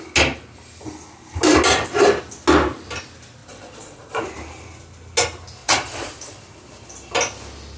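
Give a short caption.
Scattered metallic clinks and knocks from a Broan sheet-metal bathroom exhaust fan housing being handled and turned.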